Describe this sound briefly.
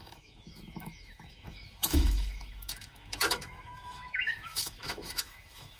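Scattered knocks and clicks of metal U-shaped garden staples being pulled out of the ground and handled.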